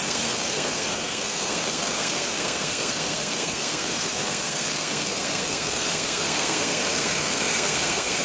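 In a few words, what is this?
rain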